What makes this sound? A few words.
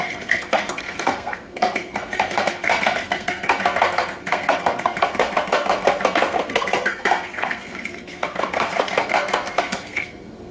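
fork whisking eggs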